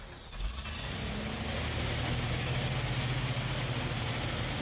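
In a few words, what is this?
truck engine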